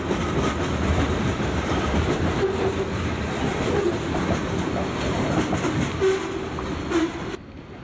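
Freight cars rolling past close by: a steady rumble with rapid clicking and clatter of steel wheels over the rail joints. Near the end it drops suddenly to a quieter, more distant rumble of the train going away.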